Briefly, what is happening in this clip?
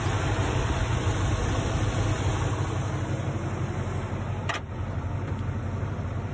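1970 Chevrolet Impala's engine idling steadily, a low even rumble heard close to the open engine bay.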